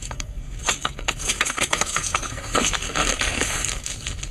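Clear plastic bags of Mega Bloks pieces being handled, crinkling with a quick run of sharp, irregular crackles and clicks.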